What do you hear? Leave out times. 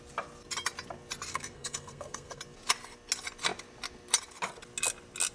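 Hand ratchet clicking in short runs, with light metal clinks of bolts and a steel cover plate being fitted, over a faint steady hum.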